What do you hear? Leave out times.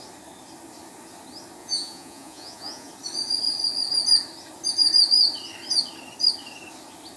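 House sparrows chirping: scattered faint short chirps.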